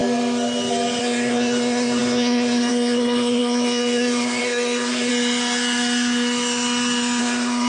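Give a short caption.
Gas backpack leaf blower running steadily at high throttle.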